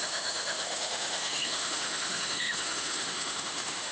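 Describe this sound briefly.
Bachmann large-scale model steam train running on brass garden track: the locomotive's small electric motor and gears whir steadily with the wheels rattling over the rails.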